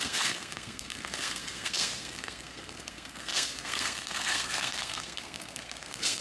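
Small wood fire of sticks burning on dry leaves, crackling with a few sharp pops, mixed with footsteps rustling and crunching through dry leaf litter.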